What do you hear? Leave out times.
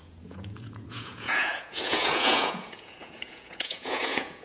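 Eating sounds of a person gnawing braised pork leg bone: irregular wet chewing, smacking and sucking as the soft meat and tendon are pulled off the bone, with a few louder sucking slurps.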